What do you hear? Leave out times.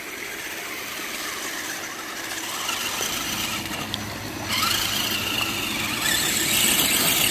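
Electric RC rock bouncer with an RC4WD R3 transmission and transfer case driving up a dirt hill.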